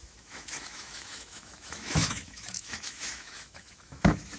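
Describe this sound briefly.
Solvent-dampened paper towel rubbing and rustling against a car's painted body panel.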